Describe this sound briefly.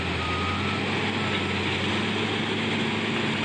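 JCB wheel loader's diesel engine running under load.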